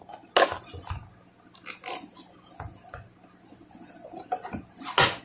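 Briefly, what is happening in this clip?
Chrome-finished plastic knee tank pads handled and set down on a hard surface: light rustling and clicking with three sharp knocks.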